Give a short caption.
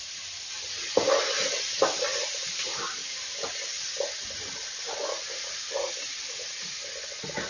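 Spatula stirring black beans and corn in a soup pot, with irregular scrapes and clacks against the pot, over a steady sizzle from the pan on the hot stove.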